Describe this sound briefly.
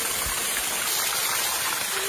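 A small mountain-spring waterfall pouring steadily off a rock and splashing.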